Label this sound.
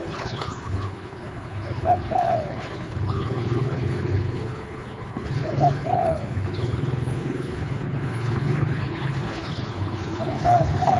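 dove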